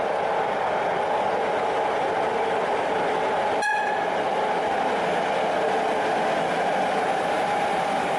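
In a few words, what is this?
locomotive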